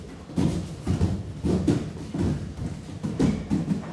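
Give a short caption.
Irregular thuds and slaps of children's bare feet landing on judo tatami mats as they jump over crouching partners.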